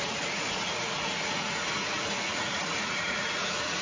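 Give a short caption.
Bissell 3624 SpotClean Professional portable carpet cleaner running steadily, its suction motor giving a constant whine over a dense rushing of air as the hand tool is drawn across carpet.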